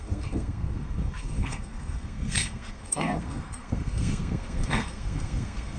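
Dogs play-fighting: a bassador and an Australian shepherd tussling, with a few short whining yips among the scuffling.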